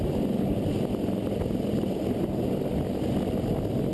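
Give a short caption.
CH-53E Super Stallion heavy-lift helicopter hovering directly overhead: loud, steady rotor and engine noise with the rush of its downwash, heard from right beneath the aircraft.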